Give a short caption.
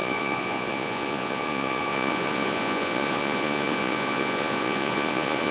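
Police helicopter in flight, heard from inside the cabin: a loud, steady rush of engine and rotor noise with several high whining tones held over it.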